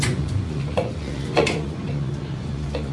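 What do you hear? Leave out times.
Scattered, irregular clicks and knocks of kitchen prep work, a knife and utensils on a cutting board, over a low steady hum.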